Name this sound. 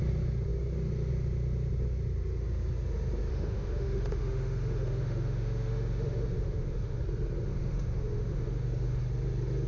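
motorcycle engine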